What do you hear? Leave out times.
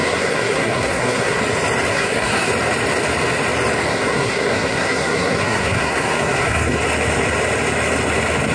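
Sand slurry gushing steadily from a sand-pumping discharge pipe and splashing into a flooded plot, with a steady hum running underneath.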